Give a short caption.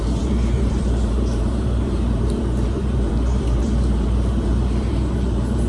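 Steady low background hum, with a few faint light taps.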